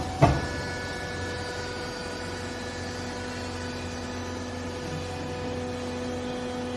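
Hydraulic pump motor of a vertical clothes baler running with a steady hum while the baling chamber lifts off a finished bale. A sharp clunk comes a little under half a second in, as the control button is pressed and the lift starts.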